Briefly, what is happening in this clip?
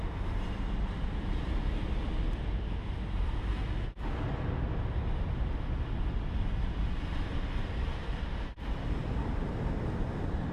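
Jump-plane cabin noise: a steady, heavy engine and propeller drone.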